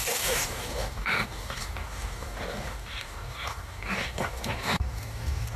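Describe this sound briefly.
Newborn piglets squeaking and grunting faintly while they nurse at the sow.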